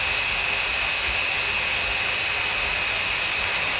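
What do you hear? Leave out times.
Gigabyte Aero 15X v8 laptop's cooling fans running at full speed: a steady, quiet hiss of air with a thin high whine.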